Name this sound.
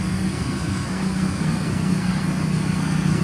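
vehicle engine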